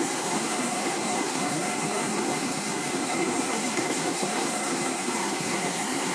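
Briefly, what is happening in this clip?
A DZ-1 radish washing machine running: its electric motor hums and whines steadily while the spinning bristle brush rollers scrub a daikon radish under water, giving an even hiss.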